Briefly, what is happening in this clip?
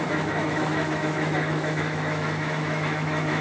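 RB50 rebar bender running in automatic mode, its electric motor and gearbox giving a steady hum with a strong low drone.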